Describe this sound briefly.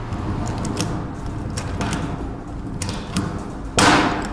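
Hand pop-rivet gun setting a 4 mm rivet through a sheet-metal gutter outlet flange: a few light clicks as the handles are squeezed.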